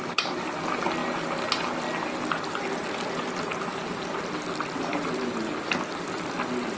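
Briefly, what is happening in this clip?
Soybean and potato curry bubbling at a steady boil in a pan, with scattered small pops and ticks, while a spatula stirs through it.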